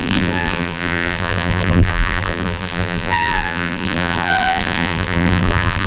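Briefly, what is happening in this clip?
Mountain bike rolling down a rock-slab and dirt trail: tyres rumbling over the rock, with the bike rattling and knocking over the bumps.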